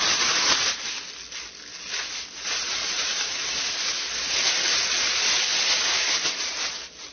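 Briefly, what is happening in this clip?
Thin plastic bag crinkling as it is shaken with shishito peppers and flour inside to coat them.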